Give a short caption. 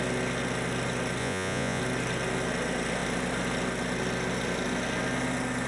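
Lawn mower engine running steadily as the mower travels across the lawn.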